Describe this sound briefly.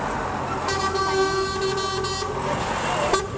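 Lorries in a passing convoy sounding their truck horns.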